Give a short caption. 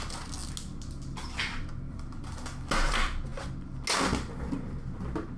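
Hockey-card packs and a metal card tin being handled and opened: foil wrappers crinkling and tearing, with scattered sharp clicks and taps as the tin and card stacks are handled.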